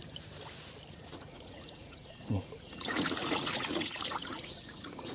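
Shallow swamp water sloshing and splashing around a wire-mesh fish trap as it is prodded with a stick and shifted, busiest about three to four seconds in, over a steady high insect buzz.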